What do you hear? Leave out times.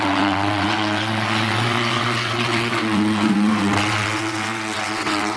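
Fiat 126p's rear-mounted, air-cooled two-cylinder engine revving hard through a cone course. The engine note drops and climbs again several times as the driver lifts off and accelerates between the turns.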